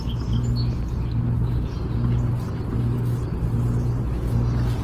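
A low mechanical hum, swelling and fading about once a second. A few faint high chirps can be heard near the start.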